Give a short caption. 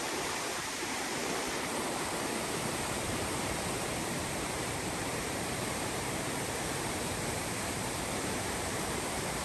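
Steady rushing of white-water rapids on the Una River, an even, unbroken wash of water noise.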